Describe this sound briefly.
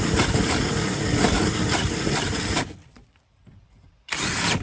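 Cordless drill spinning a 3-inch hole saw that cuts into wooden wall boards at an angle, widening an already-cut hole.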